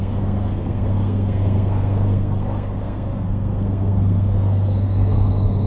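Steady low hum of a stationary NSB Stadler FLIRT electric multiple unit waiting at the platform, its onboard equipment running. About four and a half seconds in, a thin, high steady tone sets in.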